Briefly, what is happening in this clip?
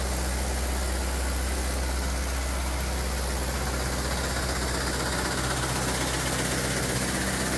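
Deutz diesel engine of a Keestrack Novum mobile screening plant running at a steady speed: a constant low hum with a steady mechanical noise over it, unchanging throughout.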